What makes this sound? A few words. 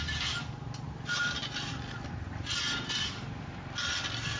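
climbing ladder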